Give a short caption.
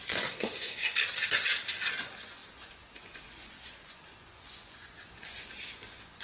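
Acrylic stamp blocks, clear stamps and an ink pad being packed away on a craft table.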